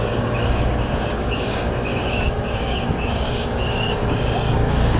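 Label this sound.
insects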